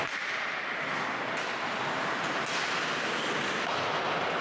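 Ice hockey play on a rink: a steady hiss of skates and arena noise, broken by five sharp clacks of sticks and puck, the loudest about four seconds in.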